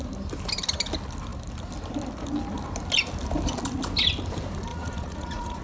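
Budgerigars calling with short, high chirps: three brief calls, about one, three and four seconds in.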